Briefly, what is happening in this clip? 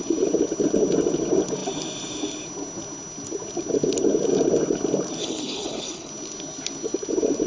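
Scuba diver's regulator breathing underwater.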